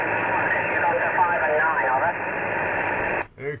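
An 11-metre CB radio receiver gives a loud, thin hiss of static with a weak, barely made-out voice in it: the distant English station's signal coming across the Atlantic. The static cuts off abruptly about three and a half seconds in, and a clear man's voice starts just before the end.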